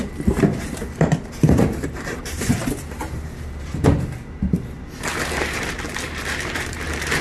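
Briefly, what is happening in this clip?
Cardboard shipping boxes and a styrofoam insulated liner being handled and opened, with scattered knocks, scrapes and clicks.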